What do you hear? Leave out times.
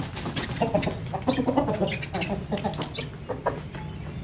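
A flock of hens and roosters clucking as they feed, in many short calls one after another, with sharp ticks mixed in.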